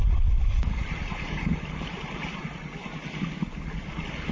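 A low rumble on the microphone that stops with a sharp click about a second in, followed by faint water sloshing and splashing from wading in shallow water.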